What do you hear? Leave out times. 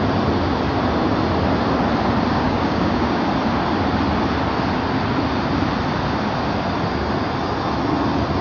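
Diesel locomotive engines running steadily close by.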